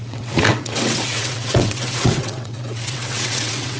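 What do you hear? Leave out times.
Tissue paper rustling and crinkling in a cardboard shoebox as it is pulled back and the boots are lifted out. There are a few short knocks.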